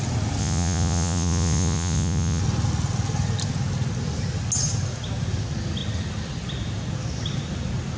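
Outdoor background with a steady low rumble, like distant engine traffic. A sharp click comes about four and a half seconds in, followed by a run of short high chirps, about one every half second to the end.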